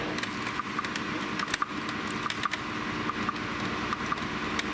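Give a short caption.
Steady hum of idling emergency-vehicle engines at a road-crash scene.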